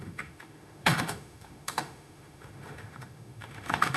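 A few scattered keystrokes on a computer keyboard, with pauses between them; the loudest come about a second in and as a pair just before two seconds.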